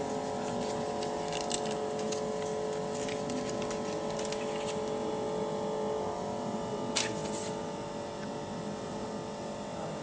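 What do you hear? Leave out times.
Steady hum from a pulse-heat FPC flex press machine with its vacuum suction running, heard as several steady tones. Light clicks and taps of parts being handled sound over it.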